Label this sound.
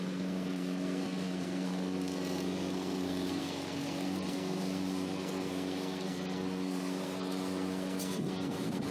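lawn mower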